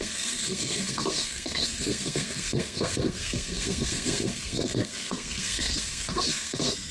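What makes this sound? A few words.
wok stir-fry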